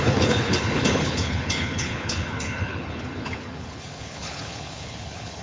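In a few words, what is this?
train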